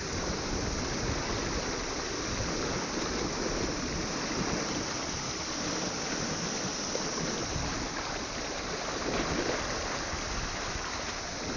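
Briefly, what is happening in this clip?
Fast, shallow river rapids rushing close to the microphone.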